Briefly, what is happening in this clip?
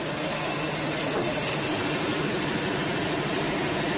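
Wood-Mizer portable sawmill's engine running steadily, with a few faint knocks from boards being handled.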